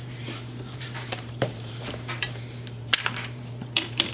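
A few sharp, scattered metallic clicks from a ratchet wrench working the 10 mm bolts of the car's ECU, over a steady low hum.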